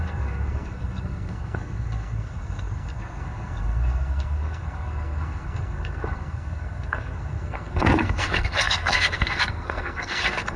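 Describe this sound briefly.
Handheld camera being picked up and moved.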